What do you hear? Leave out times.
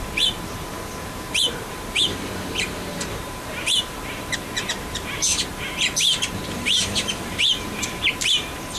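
House finches chirping.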